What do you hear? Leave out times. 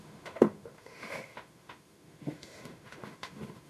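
Plastic Lego pieces being handled and snapped together: irregular small clicks and knocks.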